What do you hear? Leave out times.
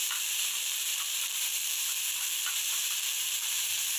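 Cauliflower florets and potato cubes frying in hot oil in a karahi: a steady sizzle with a few small pops scattered through it.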